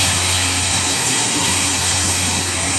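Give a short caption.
Slow-moving train departing.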